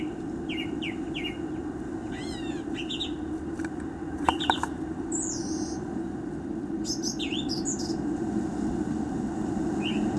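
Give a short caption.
Small songbirds chirping and calling: groups of short quick chirps and a few higher sliding notes, over a steady low hum.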